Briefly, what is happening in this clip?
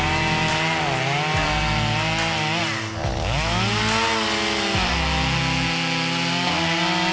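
Stihl MS250 two-stroke chainsaw cutting through a felled pine trunk, its engine pitch rising and falling as the chain works under load.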